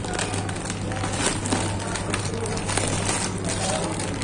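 Tight clear plastic wrap crinkling and crackling as fingers pick at it and peel it off a small cardboard box, with a sharp snap near the end.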